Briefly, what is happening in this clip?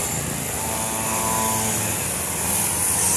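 Small engines of several mini dirt bikes running and revving as they ride past, a buzzing engine note over general outdoor noise.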